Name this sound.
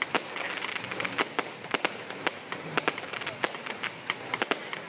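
fireworks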